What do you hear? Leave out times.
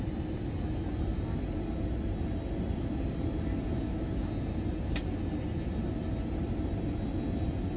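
Airbus A320neo cabin noise heard from a forward window seat: a steady rumble with a faint, even whine from the CFM LEAP-1A engines.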